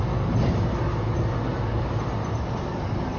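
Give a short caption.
Steady diesel engine and road noise of a Mercedes-Benz Citaro C2 articulated city bus, heard from inside the cabin as it drives along at a steady pace.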